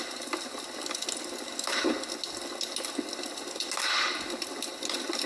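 Logs burning in a fireplace, crackling with irregular pops and snaps over a soft steady hiss. The loudest pops come about two seconds and four seconds in.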